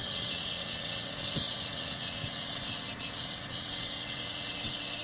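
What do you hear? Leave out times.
Vehicle engine running with a steady low drone under a constant high hiss, with a few faint low bumps.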